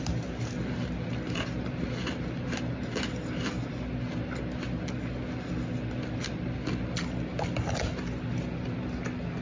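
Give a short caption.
Shaved ice crunched and squished between the teeth in irregular crisp bites, with a few louder crunches.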